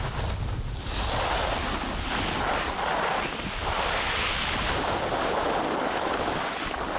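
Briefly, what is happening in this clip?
Wind buffeting the camera microphone during a downhill run on snow, a steady low rumble.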